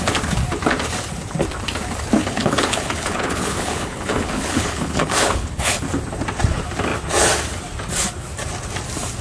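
Rice husk packing and quail eggs tipped from a cardboard box into a woven bamboo basket: a continuous dry rustle with small clicks as the eggs knock together, and a few louder pouring swishes near the end.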